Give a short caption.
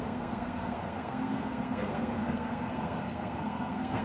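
Steady rumble of a heavy truck running nearby.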